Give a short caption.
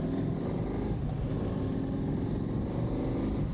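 Motorcycle engine running under way, heard from on board; its note drops and climbs again several times, as at gear changes.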